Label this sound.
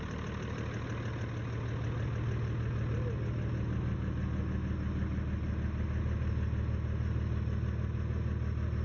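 tractor engine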